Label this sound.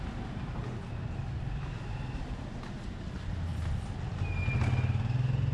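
vehicle engine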